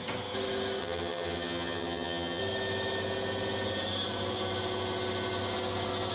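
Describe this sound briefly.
Electric horizontal band sawmill running and sawing an olive ash log: a steady hiss from the band blade over motor hum and a constant whine.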